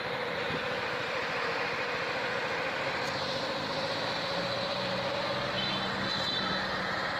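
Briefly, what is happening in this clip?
Steady engine and road noise from a vehicle driving along a road.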